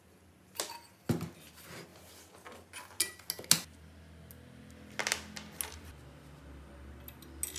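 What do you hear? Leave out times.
Aluminium angle brackets and small screws clinking and tapping against a washing machine motor's casing and each other as they are handled and fitted: irregular sharp metallic clicks.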